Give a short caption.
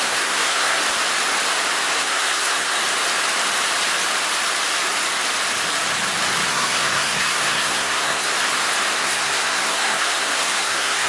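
Heavy tropical downpour falling steadily and loudly, its hiss drowning out the storm's thunder.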